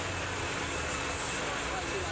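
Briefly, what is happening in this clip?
Nissan 350Z's V6 engine idling steadily as the car creeps forward at walking pace, with indistinct crowd chatter over it.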